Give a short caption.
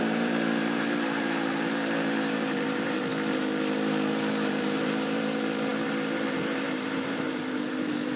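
Small four-stroke motorcycle engine, a 1980 Honda C70, running steadily at road speed with rushing air.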